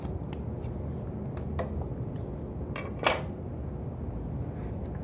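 Light pencil scratches and a few small taps and clicks as a speed square and a scrap block of lumber are handled and set down on a wooden board during layout marking. The sharpest tap comes about three seconds in.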